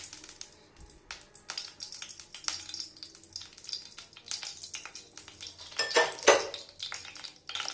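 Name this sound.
frying oil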